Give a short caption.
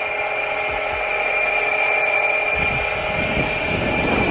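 Masonry brick saw running with a steady high whine as its blade cuts through a brick.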